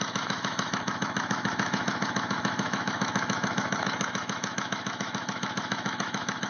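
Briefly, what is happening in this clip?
MTD edger's 3.5 hp Briggs & Stratton single-cylinder four-stroke engine running steadily, warming up after a cold start and running well again now that a stuck exhaust valve has been freed.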